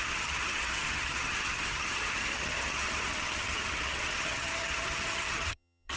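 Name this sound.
rain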